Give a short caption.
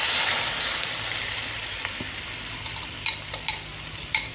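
Onions and dried chillies sizzling in a hot steel wok, with a spatula scraping and clicking against the pan.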